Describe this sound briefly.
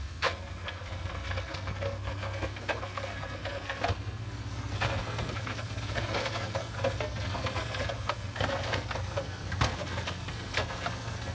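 Heavy diesel engines of a crawler bulldozer and dump trucks running steadily, with frequent clanks and knocks of rock being tipped and pushed.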